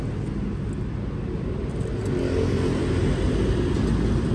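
Rumble of passing motor traffic, a steady low noise that grows louder about two seconds in.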